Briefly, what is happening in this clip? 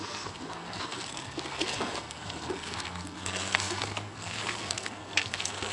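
Small waves lapping and splashing against a concrete bank.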